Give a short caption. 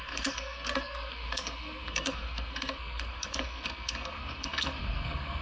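Irregular clicks and light metal clinks of a hand socket tool on the bolts of the Audi Q7's front drive shaft flange as a bolt is backed out and removed.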